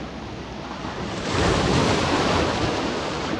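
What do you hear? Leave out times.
Small Adriatic Sea waves washing onto the shore.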